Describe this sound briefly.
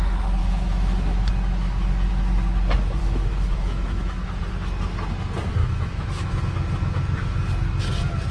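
A vehicle's engine running steadily, with scattered clicks and knocks over it.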